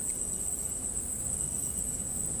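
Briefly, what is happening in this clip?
Insects chirring steadily in a continuous high-pitched drone, over a low background rumble, with a few faint scattered chirps and ticks.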